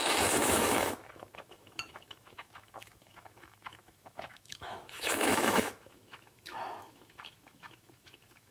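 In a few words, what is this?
eating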